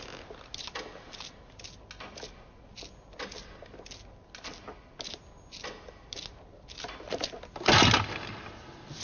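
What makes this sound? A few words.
thud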